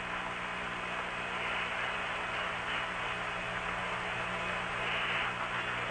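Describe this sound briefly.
Open radio voice channel with no one talking: steady hiss and static over a low electrical hum.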